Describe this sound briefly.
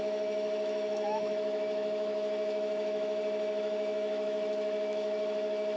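A steady hum of several held tones that starts abruptly.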